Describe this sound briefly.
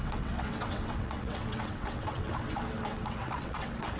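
Shod hooves of a harness-racing trotter clip-clopping at a walk on a paved path, in a steady run of sharp hoofbeats.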